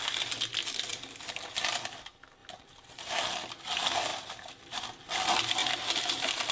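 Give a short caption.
Twin-shaft shredder's steel cutter blades grinding and tearing apart a rubbery spiked toy ball.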